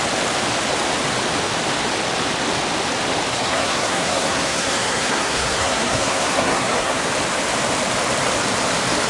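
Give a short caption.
Shallow, clear stream rushing over boulders and stones in small rapids: a steady, even sound of running water.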